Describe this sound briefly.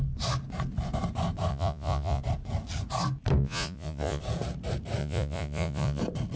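A kitchen knife slicing again and again through a block of raw beef against a wooden cutting board, with chopsticks stopping each cut short for an accordion cut.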